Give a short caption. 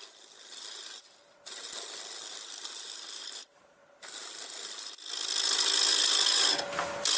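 Turning gouge cutting a spinning walnut blank on a wood lathe.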